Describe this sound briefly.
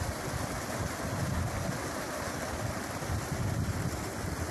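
Water gushing hard out of a pipe outlet below a gate valve: a loud, steady rushing and splashing.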